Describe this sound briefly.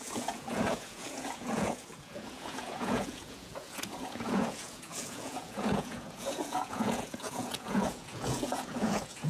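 Percheron draft horse chewing hay.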